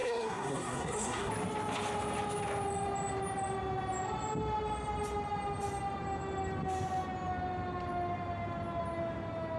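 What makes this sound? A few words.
siren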